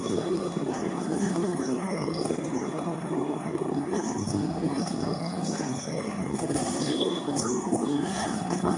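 Small songbirds chirping and warbling in short phrases over a steady low background hiss, with a few light clicks near the end.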